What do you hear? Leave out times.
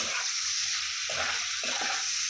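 Prawns and sliced onions sizzling steadily in hot oil in a kadai.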